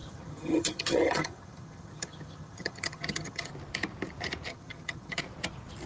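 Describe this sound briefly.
Small irregular metallic clicks and ticks of a hex key turning small screws on a Raspberry Pi amplifier board.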